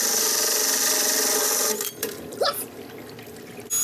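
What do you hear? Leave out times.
Cordless drill spinning a hole saw as it grinds through glass.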